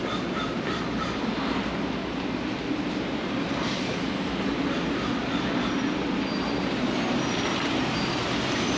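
Steady street traffic noise with a vehicle engine running, and a few faint high squeals in the second half.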